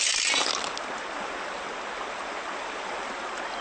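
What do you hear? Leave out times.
Creek water running steadily.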